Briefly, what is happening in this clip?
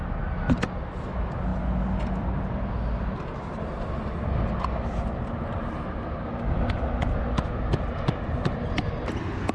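Steady rumble of city traffic far below.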